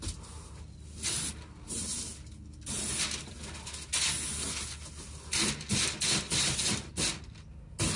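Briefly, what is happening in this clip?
Handheld paint spray gun spraying primer in short passes.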